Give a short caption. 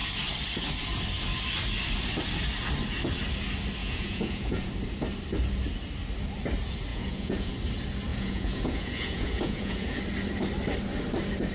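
A steam-hauled passenger train rolling slowly past, its coach wheels clicking over the rail joints in an uneven run of sharp clacks.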